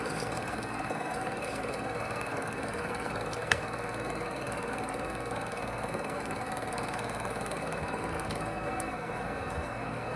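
Elmo Sound HiVision SC-18 M Super 8 projector running: a steady motor hum and mechanical whir with a few constant tones, and one sharp click about three and a half seconds in.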